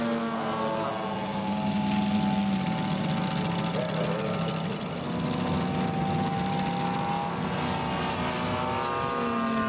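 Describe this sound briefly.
Several large radio-controlled WW2 warbird models flying passes together, their propeller engines running at once, each note rising and falling in pitch as the planes come and go.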